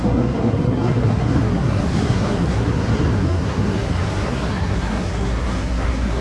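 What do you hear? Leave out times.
Harbour ferry under way.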